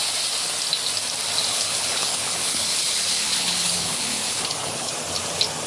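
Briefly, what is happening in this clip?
Peanut rempeyek batter frying in hot oil in a wok: a steady, dense sizzle that starts suddenly as the batter goes into the oil.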